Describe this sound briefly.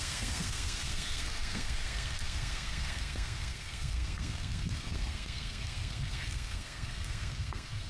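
Vegetables sizzling in a frying pan over a wood fire, a steady hiss with scattered pops.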